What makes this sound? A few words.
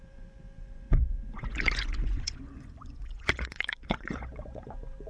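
water splash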